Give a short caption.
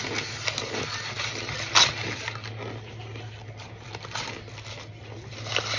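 Dense, irregular crunching and crackling of oven-baked cornstarch chunks being chewed close to the microphone.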